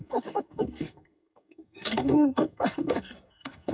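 A man's voice talking or exclaiming in words too unclear to make out, with a short pause about one and a half seconds in.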